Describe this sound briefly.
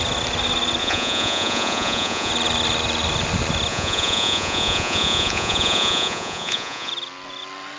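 Turnigy Micro Quad quadcopter flying, its motors and propellers humming on several pitches that rise and fall as the throttle changes.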